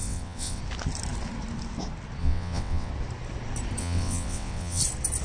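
Dog collar tags jingling lightly in scattered little clicks as the dogs move and sniff about, over a low steady rumble.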